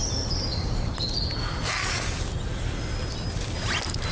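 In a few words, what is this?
tape measure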